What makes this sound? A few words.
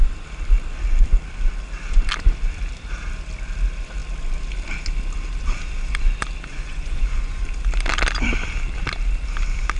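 footsteps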